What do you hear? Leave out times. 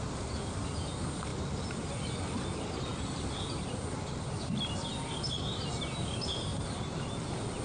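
Outdoor background noise.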